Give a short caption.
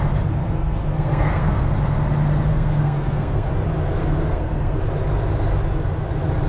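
Truck engine running steadily while the truck rolls along, heard from inside the cab as a low, even drone.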